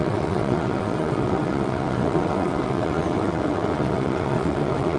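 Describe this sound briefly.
Escalator running, a steady mechanical drone with a few sharp clacks from the moving steps, heard while riding it.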